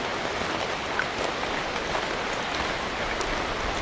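Walking footsteps on a dirt and rocky forest trail, a step about every three-quarters of a second, over a steady hiss of light rain.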